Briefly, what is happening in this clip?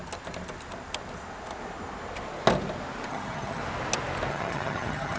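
Scissors snipping through the thin clear polycarbonate shell of an RC car body.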